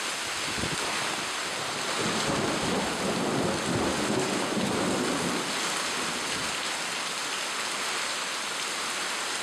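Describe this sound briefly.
Thunderstorm.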